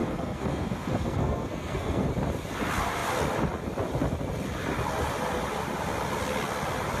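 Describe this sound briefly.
Single-engine floatplane's engine and propeller running steadily as it taxis on the water, mixed with heavy wind buffeting the microphone.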